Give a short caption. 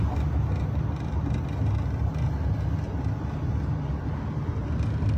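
Steady low rumble inside a police car's cabin, heard from the back seat.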